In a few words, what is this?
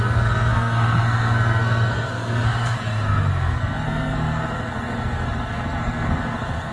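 fire truck engine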